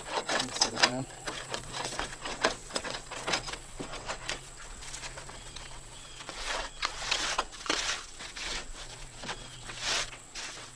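Hand tools working a wooden board: a hammer knocking and a handsaw scraping, heard as irregular knocks and short scraping strokes, busier about two thirds of the way through.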